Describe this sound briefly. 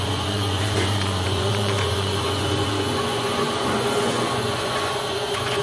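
Lift (elevator) running.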